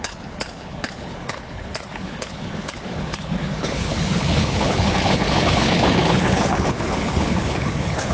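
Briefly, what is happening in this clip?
Electric multiple-unit passenger trains.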